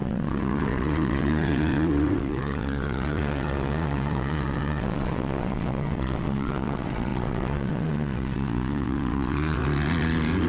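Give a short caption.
Motocross dirt bike engine heard from the rider's own bike, revving up and falling back again and again as it accelerates, shifts and rolls off the throttle around the track.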